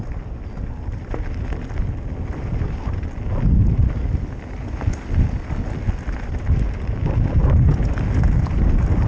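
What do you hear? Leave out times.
Mountain bike riding fast down a rough gravel trail.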